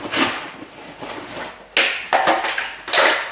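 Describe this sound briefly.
Handling noise of an airsoft AK magazine change with a chest rig: about half a dozen sharp clicks and knocks of magazine and rifle parts, with fabric and pouch rustling between them.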